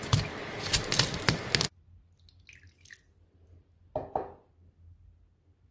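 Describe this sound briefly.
Stone pestle working in a stone mortar (cobek and ulekan), crushing chilies, garlic and fried peanuts.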